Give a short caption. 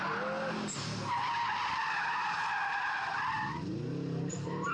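Subaru Impreza GT's turbocharged flat-four engine revving hard, its pitch rising and falling over and over through gear changes and lifts. The tyres squeal and scrabble in repeated bursts as the car slides sideways through tight corners on dusty tarmac.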